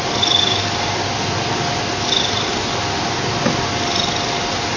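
Domestic cat purring steadily at close range. Faint short high chirps come about every two seconds, and there is a single light click about three-quarters of the way through.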